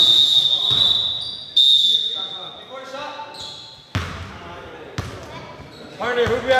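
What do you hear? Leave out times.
Indoor basketball game in a large echoing gym.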